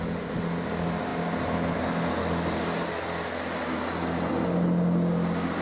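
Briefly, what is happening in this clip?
Chiltern Railways Class 165 diesel multiple unit running along the platform close by, with a steady diesel engine drone.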